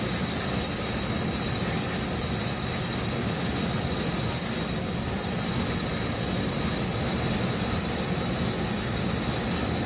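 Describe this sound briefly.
High-pressure steam venting from a ruptured underground steam main, a loud, steady rush of noise that does not let up.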